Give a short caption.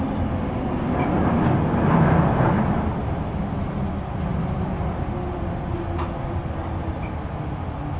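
Kintetsu 6020 series electric train running, heard from aboard.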